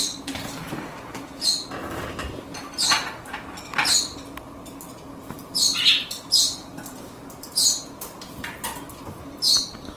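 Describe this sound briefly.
Blue masked lovebird bathing in a perch-stand water bowl.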